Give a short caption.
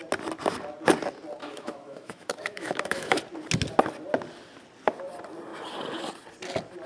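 Hands opening and handling a cardboard trading-card box and its foam-lined insert: an irregular run of knocks, scrapes and rustles.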